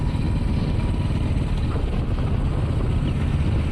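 Motorcycles running at road speed, with a steady low rumble and wind rushing over the microphone.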